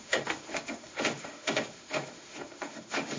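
Gloved hands handling parts inside a gas combi boiler: a run of irregular small clicks and knocks of plastic and metal pieces being moved and fitted.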